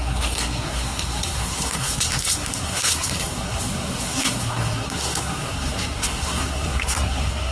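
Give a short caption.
Trading cards being handled on a play mat: scattered light clicks and rustles as cards are put down and picked up, over a steady low hum.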